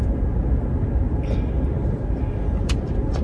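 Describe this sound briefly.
Steady low rumble inside a car cabin, with scattered small clicks and a few short crinkling rustles as a plastic water bottle is handled and drunk from.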